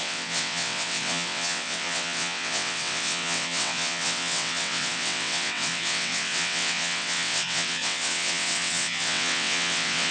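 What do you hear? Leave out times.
Model freight train hauled by a Roco HLD 59 diesel locomotive rolling along the layout's track: a dense, even rattle of small wheels clicking over the rails.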